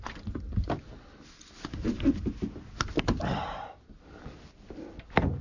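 Handling noise: a string of sharp knocks and thuds with a stretch of rustling in the middle, from working a hook out of a halibut with pliers and rod on a boat deck. Near the end a jacket sleeve brushes over the chest-mounted camera.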